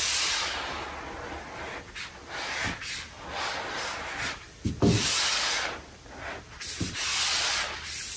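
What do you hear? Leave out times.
Microfiber cloth rubbed over a matte black vinyl decal on a car bonnet, pressing the vinyl down: faint swishing strokes that come and go, with a few soft knocks.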